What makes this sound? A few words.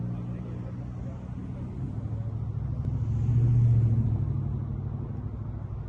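road traffic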